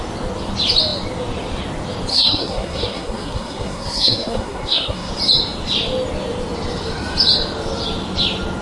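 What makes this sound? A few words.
bird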